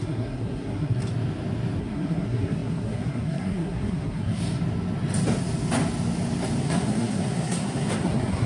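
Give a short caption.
Inside a Taipei Metro C321 train car standing at a station: a steady low hum from the car.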